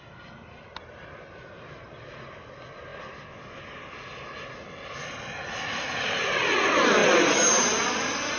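Electric ducted-fan whine of an E-flite F/A-18D radio-controlled jet making a low pass: it builds steadily, is loudest about seven seconds in, then drops in pitch as it goes by and starts to fade.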